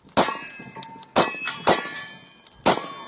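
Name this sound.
handgun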